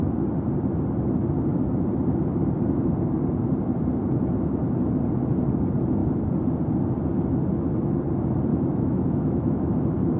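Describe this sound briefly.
Steady cabin noise of a Boeing 767-300ER in flight, heard inside the cabin: a constant low rush of airflow and jet engines with no change in pitch.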